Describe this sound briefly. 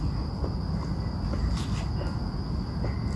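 Crickets trilling steadily in a thin, high, continuous tone over a low rumble, with a few brief sharp sounds scattered through.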